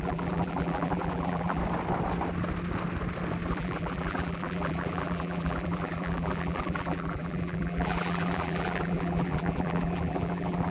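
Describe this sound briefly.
A small boat's motor running steadily underway, a constant droning hum, with wind rushing over the microphone.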